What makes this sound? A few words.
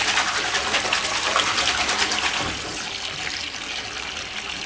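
bath tap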